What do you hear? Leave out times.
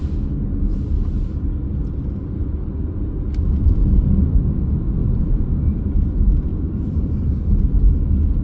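Low engine and road rumble of a car driving on city streets, heard from inside the car.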